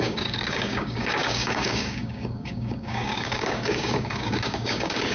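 Hand scissors cutting a sheet of paper: a run of unevenly spaced snips.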